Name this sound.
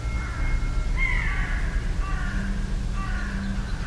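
crow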